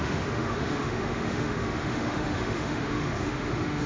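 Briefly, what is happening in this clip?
Automatic film laminating machine with a flying-knife sheet cutter running at speed: a steady mechanical running noise with a faint hum.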